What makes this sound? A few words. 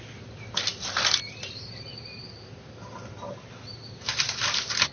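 hand mixer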